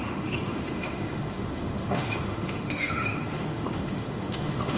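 Metal cutlery clinking against a ceramic plate while eating, a few short clinks, the sharpest and loudest ringing about three seconds in and another near the end.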